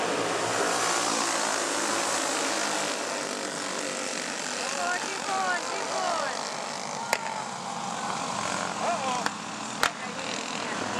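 A pack of flathead-engine racing karts running together at speed, a steady overlapping engine drone. A few sharp clicks come near the end.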